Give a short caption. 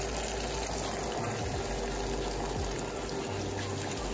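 Flour-coated chicken pieces deep-frying in a pot of hot oil: a steady sizzle and bubbling.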